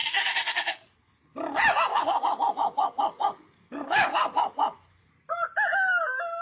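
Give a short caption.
A man imitating farmyard animals with his voice: a loud rooster-like crow that rises and falls.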